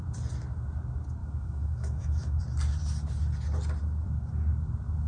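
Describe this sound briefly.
Pages of a large art book being turned by hand: paper rustling and sliding in several short bursts.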